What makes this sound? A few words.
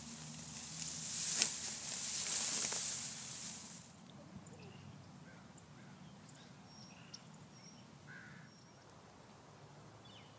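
bird ambience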